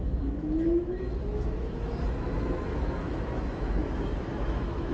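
R44 subway train pulling out of the station and moving away: a steady low rumble of wheels on rail, with a rising whine over the first two seconds as it gathers speed.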